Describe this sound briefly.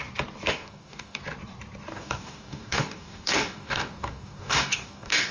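Scattered clicks and taps of a small screwdriver and hands on a laptop's plastic bottom cover as its screws are refitted.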